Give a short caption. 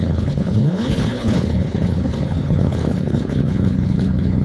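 Mitsubishi Lancer Evolution's turbocharged four-cylinder engine being revved in repeated quick blips, each rising and falling back.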